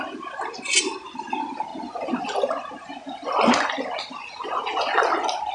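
Shallow rocky stream running and splashing over stones, with a brief louder splash about four seconds in.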